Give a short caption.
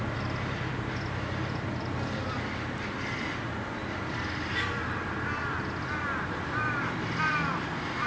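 A crow cawing over a steady low hum.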